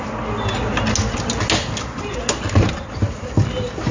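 Clicks and knocks of parts being reseated by hand in an open desktop PC case, plastic slots and latches clicking as memory and the graphics card are pushed home. A sharp click comes a little under two seconds in, the loudest knock just after, then several lighter clicks.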